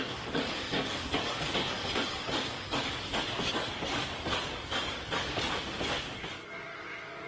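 Nickel Plate Road 765, a 2-8-4 Berkshire steam locomotive, working under steam: a steady rhythm of exhaust chuffs about two and a half a second over a hiss of steam. Near the end the chuffing cuts off suddenly, and a quieter steady tone takes its place.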